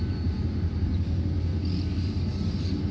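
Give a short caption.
EMD GT22CW diesel locomotive's V12 two-stroke engine running as it approaches with a passenger train, heard as a steady low rumble.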